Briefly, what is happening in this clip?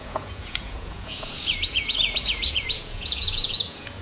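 Songbird singing outdoors.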